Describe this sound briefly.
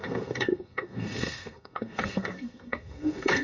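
Sturmey-Archer engine turned over by hand with its Wico magneto firing.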